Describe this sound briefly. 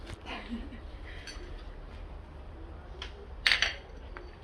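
Siamese cats meowing for food.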